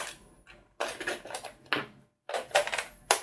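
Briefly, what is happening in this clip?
Irregular plastic clicks, knocks and rattles from a toy quadcopter's hand-held radio controller being handled, its battery compartment opened and AA batteries fitted.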